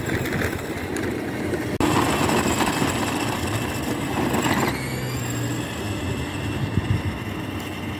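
Outdoor street ambience: a steady hum of traffic and vehicles, with no speech. The sound jumps suddenly louder about two seconds in and is fullest through the middle before settling back.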